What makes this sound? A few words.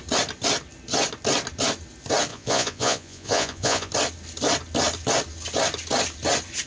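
grated coconut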